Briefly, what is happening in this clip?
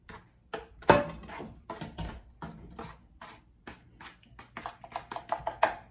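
A spatula scraping and tapping in a metal baking pan while spreading a thick brown sugar and butter topping.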